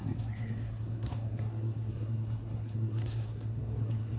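Two people biting into and chewing thin, crisp sugar-glazed Tía Rosa Doraditas crackers: a scatter of short, crisp crunches between quieter chewing, over a steady low hum.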